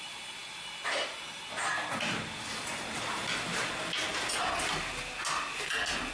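Elevator doors sliding open and a Dalmatian's claws clicking and tapping on the floor as it walks into the elevator car: a string of sharp clicks, roughly one every half second, starting about half a second in.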